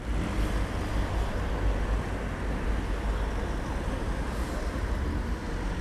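Steady outdoor background noise: a low, fluctuating rumble under a faint hiss. It fades in from silence right at the start.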